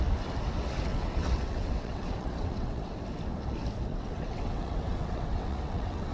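Surf breaking and washing around the legs in the shallows, with strong wind buffeting the microphone as a heavy low rumble.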